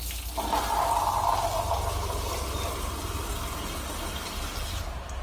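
Water running from a bathroom wall tap, shut off about four and a half seconds in, with a low hum underneath.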